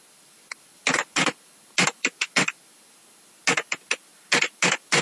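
Computer keyboard keystrokes as a name is typed: about a dozen separate key clicks in two short runs, with a pause of about a second between them.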